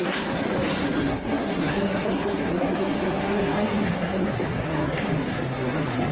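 Stockholm Metro C6 subway car running at speed, heard from inside the car: a steady rumble and hum from the running gear, with scattered clicks as the wheels pass over the rails.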